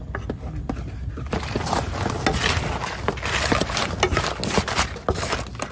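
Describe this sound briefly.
Camp cooking sounds.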